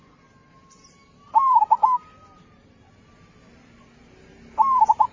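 Zebra dove (perkutut) cooing: two short phrases of quick, repeated coo notes, the first about one and a half seconds in and the second near the end.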